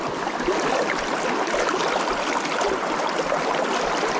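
River current rushing steadily, an even hiss of flowing water.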